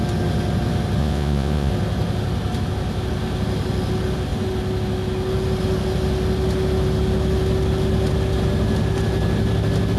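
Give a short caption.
Iveco Crossway Line bus engine and drivetrain running under way: a steady low drone with a whine that climbs slowly in pitch.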